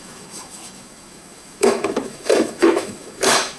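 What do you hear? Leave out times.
Sharp clicks and clacks of hard plastic as a Roborock robot vacuum's clear dust bin is handled and set into its bay.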